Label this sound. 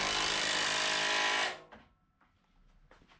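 impact driver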